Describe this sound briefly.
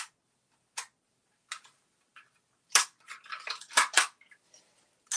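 Costume jewelry clicking and clattering as pieces are handled and set down: scattered sharp clicks.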